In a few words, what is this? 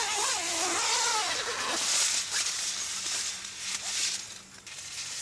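zipper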